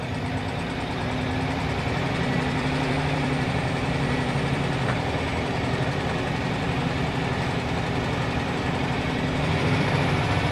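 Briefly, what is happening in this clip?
Scania L94UB bus's nine-litre five-cylinder diesel and ZF automatic gearbox heard from inside the moving bus.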